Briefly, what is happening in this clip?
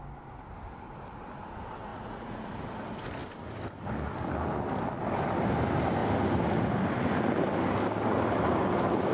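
A vehicle driving.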